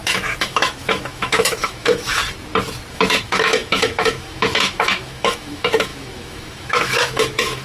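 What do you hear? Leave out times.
A kitchen utensil knocking and scraping against a blender jar and frying pan as thick chili paste is scraped out into the pan.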